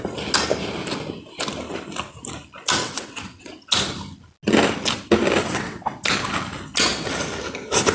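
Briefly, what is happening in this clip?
Close-up chewing of a handful of steamed rice and sausage.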